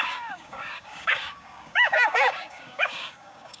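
A dog giving short, high-pitched yips and whines: a single yip, another, then a quick run of four, then one more. It is eager to be let loose to join the lure chase.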